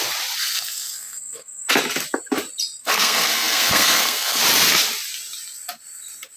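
Oil palm fronds being cut with an egrek, a sickle on a long pole, and falling: a run of sudden rustling swishes and thuds of palm leaves, the loudest about three seconds in.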